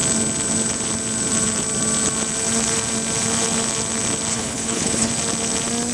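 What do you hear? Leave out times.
Two electric RC plane motors spinning 10x6 direct-drive propellers in flight, a steady whine over rushing air.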